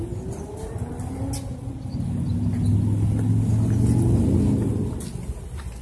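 A motor vehicle passing by: a low engine and road rumble that swells about two seconds in, is loudest in the middle, and fades away before the end.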